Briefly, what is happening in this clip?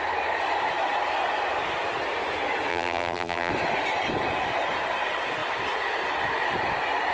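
Container wagons of a freight train rolling past close by: a steady loud rolling rattle with irregular clacks and thumps of the wheels over the rail joints.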